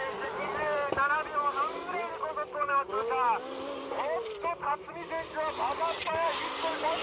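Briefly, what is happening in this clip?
Dirt-trial rally car's engine driven hard.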